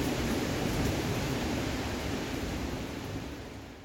Sound effects > Natural elements and explosions
THUN-Samsung Galaxy Smartphone, CU Lightning, Strike, Booming Thunder Roll Nicholas Judy TDC
A lightning striking, then booming thunder roll. Heavy rain in background.